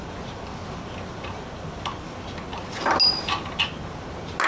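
Small metal clicks and clinks from a hand tap and tap wrench being worked and handled in a hot-rolled steel bearing mount held in a bench vise. A cluster of clicks with a brief ringing clink comes about three seconds in, and a sharper knock comes near the end.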